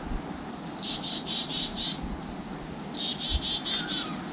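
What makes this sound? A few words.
bird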